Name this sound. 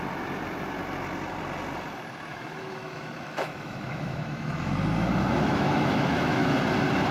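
backhoe loader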